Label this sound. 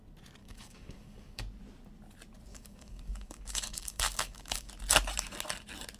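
card pack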